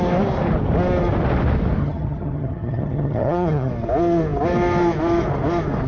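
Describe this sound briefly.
Small 50cc two-stroke motocross bike engines revving on track, their pitch rising and falling repeatedly with the throttle, with stretches of steady running in between.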